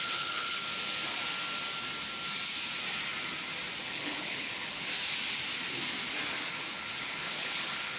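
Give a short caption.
Steady hiss of compressed air from a pneumatic machine that inflates rubber bladders.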